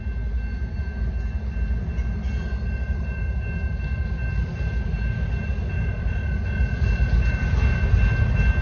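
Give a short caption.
Double-stack intermodal freight train passing a grade crossing: the last lead diesel locomotive gives way to container well cars, their wheels rumbling and clacking over the rails and growing louder.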